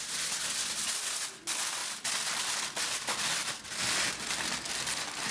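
Aluminium foil crinkling and crumpling as hands spread it over a tray and press it down around the edges, with a brief pause a little under one and a half seconds in.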